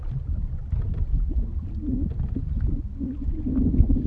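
Wind buffeting the microphone over water lapping against the hull of a small drifting boat: a steady low rumble with a wavering low hum and faint scattered slaps.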